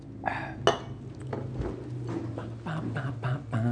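Two sharp clicks about half a second and a second in, then scattered small handling noises, and near the end a man's wordless voice sounds over a low steady hum.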